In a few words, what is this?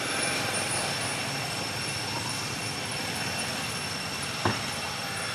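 ambience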